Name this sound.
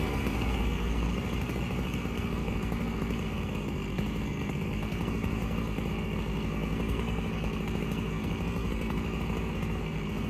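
chainsaw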